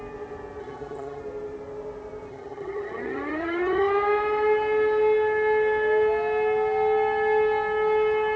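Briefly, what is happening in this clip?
Several E57 electromechanical motor sirens sounding the 'Feueralarm' test signal. They hold a steady howl.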